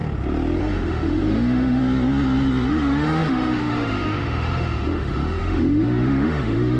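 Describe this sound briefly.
Motocross bike engine heard close up from on board, revving up and down again and again as the rider accelerates, shifts and backs off, its pitch rising and falling in repeated sweeps.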